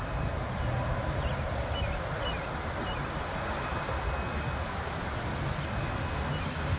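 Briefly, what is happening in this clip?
Steady, distant rumble of a four-engine jet's engines as it flies overhead.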